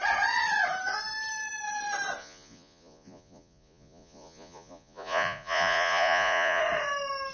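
Rooster crowing twice: a first crow of about two and a half seconds, then a second crow starting about four and a half seconds in, lasting about two seconds and falling off at its end.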